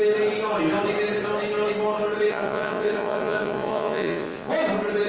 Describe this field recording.
Auctioneer at Farm machinery and Tractor sale ... auctioneer has headset mic ... his assistant carries a small amplifier ... voices ... recorded with lavalier mics clipped to baseball cap ...